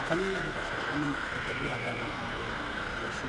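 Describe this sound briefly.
A man speaking in Manipuri, in phrases with short pauses, over a steady background hum.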